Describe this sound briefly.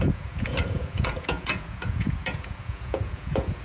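Irregular metallic clicks and light knocks from a rear suspension part on a BMW i3 being worked into place against the axle and subframe, over low handling rumble.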